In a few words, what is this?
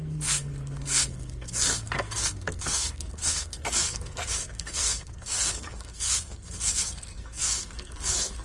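broom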